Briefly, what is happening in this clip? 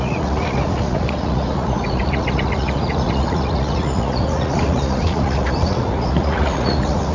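Birds calling over a steady low background rumble.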